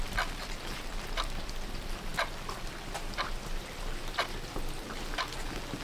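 Steady ticking of a clock, one tick every second, evenly spaced, over a soft steady hiss.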